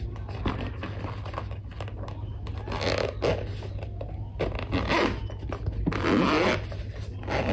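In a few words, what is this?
zipper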